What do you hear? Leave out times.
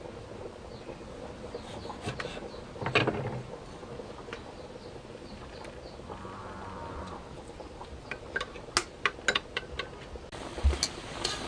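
Pieces of pork frying in hot oil in a wok.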